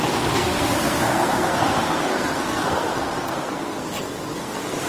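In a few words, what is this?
ocean surf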